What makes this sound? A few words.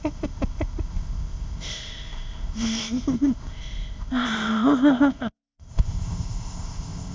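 laughter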